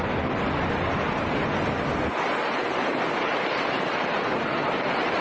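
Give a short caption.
Demolition of concrete power-plant smokestacks by explosive charges: a rumbling roar as a chimney topples.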